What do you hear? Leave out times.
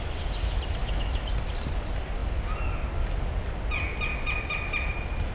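A herd of red deer hinds walking through the forest, with scattered light hoof and twig sounds over a steady low rumble.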